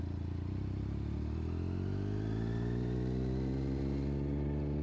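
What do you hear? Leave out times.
Triumph sport motorcycle engine heard from the rider's seat under way.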